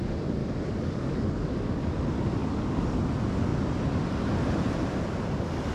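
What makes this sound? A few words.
surf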